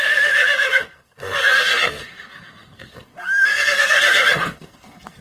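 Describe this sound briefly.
Horse neighing.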